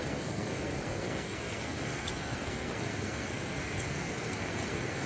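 Steady rush of a fast-flowing river, with a faint click about two seconds in.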